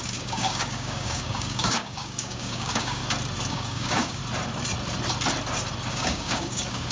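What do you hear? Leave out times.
A homemade noise machine of wooden beams and chains, driven by a small engine. The engine runs steadily underneath while the machine's wooden arms knock and clatter irregularly.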